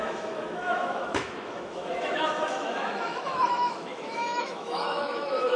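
Several people talking and calling out at once, with no single voice clear, and one sharp bang about a second in.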